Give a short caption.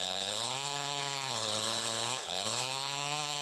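New West 588 two-stroke chainsaw cutting into the base of a teak trunk, its engine pitch rising and falling under the load of the cut.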